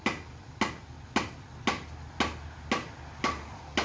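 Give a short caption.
Truck engine running steadily to power a Furukawa Unic truck-mounted crane, with two sharp metal clanks along the way.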